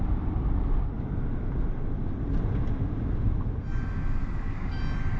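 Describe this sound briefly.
Minivan driving with the driver's window open: steady engine and road rumble.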